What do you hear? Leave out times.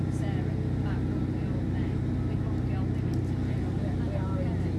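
Class 150 Sprinter diesel multiple unit heard from inside the passenger saloon: its underfloor Cummins diesel engine running steadily under power, with the rumble of the wheels on the track as the train gets under way.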